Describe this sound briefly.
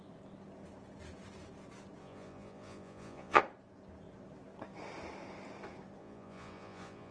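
Several cats eating cheese off a plate on the floor: small wet chewing and licking clicks throughout.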